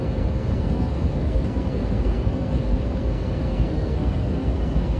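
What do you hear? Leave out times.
Steady cabin noise inside an Airbus A320neo airliner on approach: a low, even rumble of airflow and engines.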